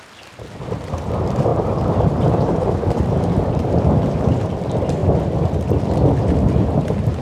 Soundscapes > Nature
Recording of rain and thunder. You can hear a moaning and purring cat that passes the microphone. (This is the long version, a shorter version exist too.) Zoom F3 Rode NTG5
animal, cat, moan, moaning, pet, purr, rain, thunder, weather